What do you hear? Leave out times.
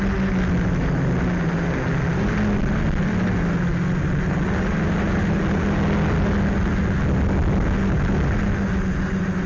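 Multirotor drone's electric motors and propellers humming steadily, loud and close as heard from its onboard camera.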